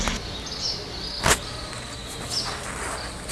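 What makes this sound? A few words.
handling click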